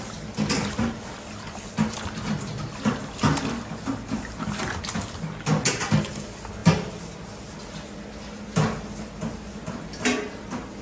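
A hand washing chunks of raw meat in a plastic basin of water: irregular wet splashes, squelches and knocks against the basin, thinning out over the last couple of seconds.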